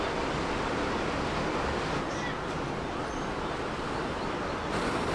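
Ocean surf breaking and washing over a rocky shore, a steady rush of waves that gets louder about four and a half seconds in.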